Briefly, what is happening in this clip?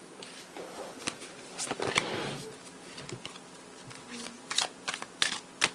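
Tarot cards being shuffled and handled.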